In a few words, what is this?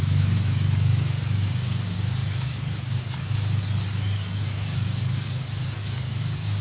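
insects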